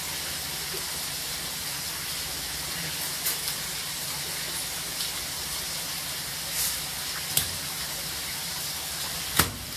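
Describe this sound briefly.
A steady low hum, like running machinery, with a handful of sharp knocks scattered through.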